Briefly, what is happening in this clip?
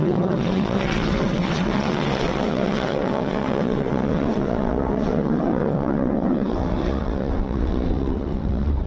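Eurofighter Typhoon's twin EJ200 turbofan jet engines heard from the ground as the jet flies a low circuit: a loud, steady rushing roar whose tone slowly sweeps up and down as the aircraft moves across the sky.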